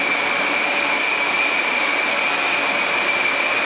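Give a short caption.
A 6-litre PET bottle filling line running: steady mechanical noise from its conveyors and machines, with a constant high-pitched whine over it.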